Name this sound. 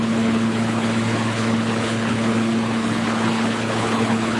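subway train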